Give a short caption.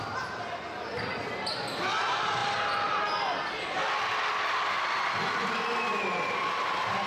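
Basketball game in a gym: a basketball dribbling on the hardwood court under steady crowd chatter and shouts, echoing in the large hall.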